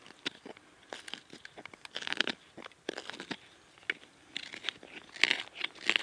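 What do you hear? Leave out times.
Carving knife shaving oak as a meat fork is whittled.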